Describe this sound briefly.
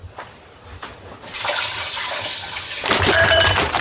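Raw chicken wing prep.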